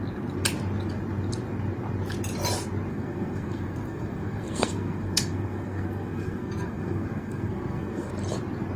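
A metal spoon and fork clinking and scraping against a bowl while eating noodles, with several short, sharp clinks scattered through, over a steady low hum.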